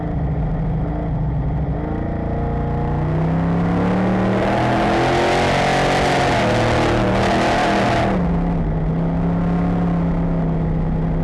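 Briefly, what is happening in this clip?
Corvette Grand Sport race car's V8 engine at full throttle, heard very loud from the on-board camera.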